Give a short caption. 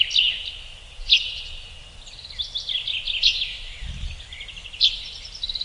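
A songbird singing the same short phrase again and again.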